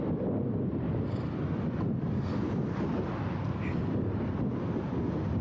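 Strong wind buffeting the microphone of a camera on a moving bicycle: a steady, loud low rumble.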